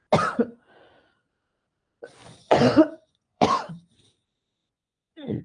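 A woman coughing several times, in short separate coughs with pauses between them.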